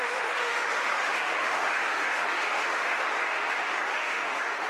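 Audience applauding steadily, with a single voice calling out briefly at the start.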